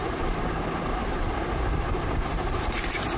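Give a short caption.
Steady low background rumble.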